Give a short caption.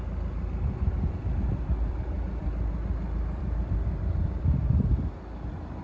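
Wind buffeting the microphone outdoors, a low rumble that surges in gusts.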